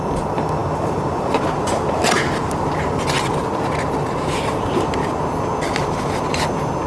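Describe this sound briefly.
Hand handling of a small cardboard parts box as its lid flap is opened and a plastic fitting sleeve is taken out: a few faint clicks and rustles.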